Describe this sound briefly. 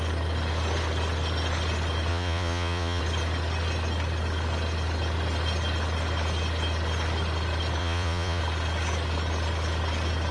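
Borewell drilling rig's heavy engine running steadily, a constant deep drone with machine noise over it.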